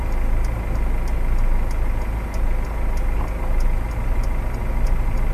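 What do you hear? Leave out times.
Steady low rumble of a car idling at a standstill, heard from inside the cabin through a dashcam microphone.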